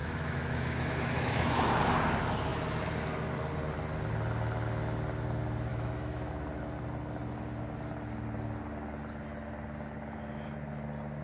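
Steady low motor hum made of several held pitched tones. A louder rushing noise swells and fades about one and a half seconds in.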